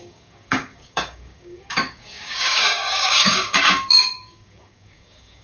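Metal chopsticks and spoons clicking against bowls and a metal serving tray during a meal, with a second or so of crinkling rustle in the middle. It ends in one loud, ringing metal clink about three and a half seconds in.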